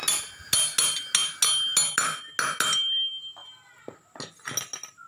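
Hammer tapping a steel T14 T-wrench used as a drift to drive a new bearing into a Yamaha Mio Sporty's CVT pulley. There are about ten sharp metallic taps, roughly three a second, each with a high ringing note, then a few lighter clinks near the end.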